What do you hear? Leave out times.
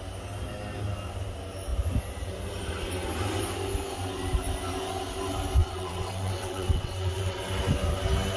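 Propellers of a 1200 mm six-rotor drone droning as it hovers and manoeuvres low overhead.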